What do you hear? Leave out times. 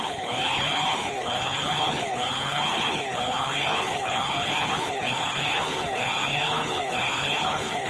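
Large Stihl chainsaw running at high revs while cutting lengthwise along a log.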